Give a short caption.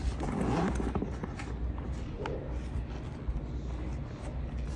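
Handling of a Louis Vuitton Avenue Slingbag: its Taurillon leather rustles and scrapes under the hands, with small clicks from the zipper and the metal strap hardware.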